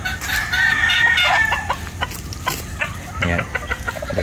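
Gamefowl chickens clucking in a pen, with a rooster crowing for about a second and a half near the start.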